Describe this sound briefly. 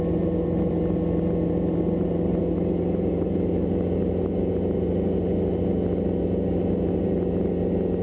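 Hughes 269 piston helicopter running steadily, its four-cylinder Lycoming engine and rotors making an even, continuous drone.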